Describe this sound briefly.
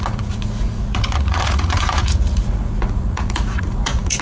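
Irregular small clicks and taps of a screwdriver and small screws on the plastic bottom case of an HP ProBook 450 G1 laptop as its bottom-cover screws are removed one after another, over a steady low hum.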